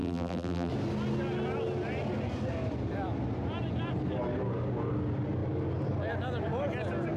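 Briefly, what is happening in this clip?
Several IMCA Modified race cars' V8 engines running together in a steady drone, with people talking in the background.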